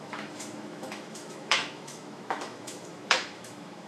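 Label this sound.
footsteps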